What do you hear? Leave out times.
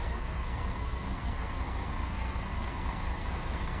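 Intercity coach's diesel engine idling steadily, a loud, even sound with a deep low rumble.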